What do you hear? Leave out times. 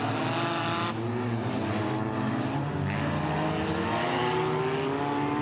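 Several front-wheel-drive stock cars racing, their engines revving at once, with many engine notes rising and falling over one another.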